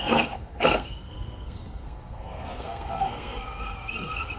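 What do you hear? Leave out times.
Woodland birds chirping and singing over a low steady rumble.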